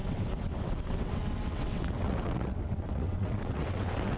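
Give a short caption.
DJI Phantom 2 quadcopter's electric motors and propellers buzzing steadily in flight, picked up by the camera mounted on the drone, with wind rushing over the microphone.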